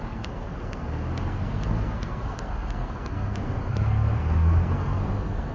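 City street traffic: a motor vehicle's engine hum swells and is loudest about four and a half seconds in as it passes close, over steady traffic noise.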